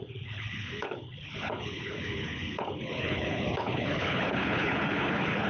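Sharp chopping strikes, about one a second and unevenly spaced, of a blade cutting through lamb heads on a wooden chopping block. A rushing noise swells in the background during the second half.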